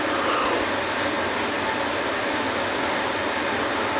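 Steady faint background hiss with no distinct events: room tone.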